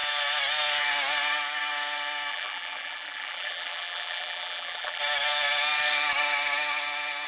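Petrol engine of a Sabo rotary lawn mower running steadily as the remote-controlled mower drives across the grass, its pitch wavering slightly and its loudness rising and falling gently as it moves.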